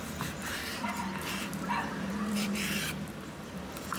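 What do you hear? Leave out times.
Chef's knife cutting raw chicken breast on a bamboo cutting board.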